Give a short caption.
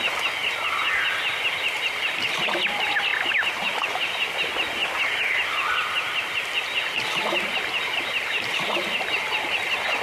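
Tropical rainforest ambience.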